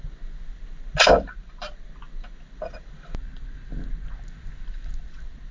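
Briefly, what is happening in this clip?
Underwater in a swimming pool.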